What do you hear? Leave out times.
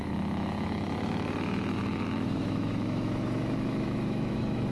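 Motorcycle engine running while riding a gravel trail, its pitch repeatedly rising and falling with throttle and gear changes.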